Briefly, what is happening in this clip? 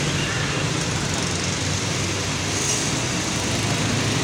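Steady background noise, a low rumble with hiss like distant traffic.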